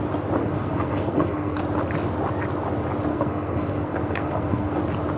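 People eating with their hands: small irregular clicks and smacks of chewing and of fingers picking at rice and fried fish, over a steady low hum.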